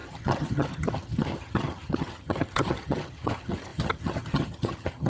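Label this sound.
footsteps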